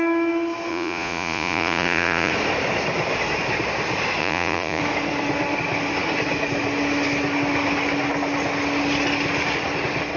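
Express train of ICF coaches hauled by a WAP-4 electric locomotive running through at speed. The locomotive's horn sounds for about two seconds at the start, and then the coaches rush past with a steady rumble and clatter of wheels. A second, lower horn note is held from about five to ten seconds in.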